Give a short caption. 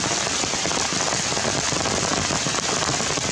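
Steady rain falling, a dense, even patter of drops that keeps on without let-up.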